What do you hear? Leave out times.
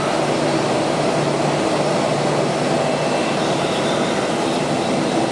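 Steady mechanical drone of a CNC router with a rotary automatic tool changer running, holding an even level throughout.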